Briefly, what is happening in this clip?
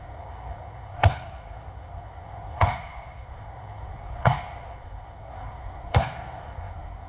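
Long-handled hammer striking a steel wedge driven into a log.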